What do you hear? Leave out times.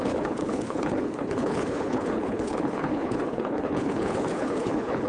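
Many fireworks going off at once, their bangs and crackles merging into a steady din with no single burst standing out.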